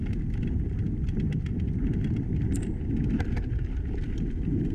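Steady heavy rumble of wind and ride vibration on a mountain biker's camera microphone, with scattered clicks and rattles from the bike on rough trail.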